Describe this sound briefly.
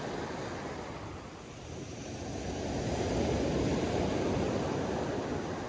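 Sea waves washing in.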